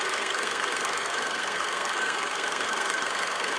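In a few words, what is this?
machine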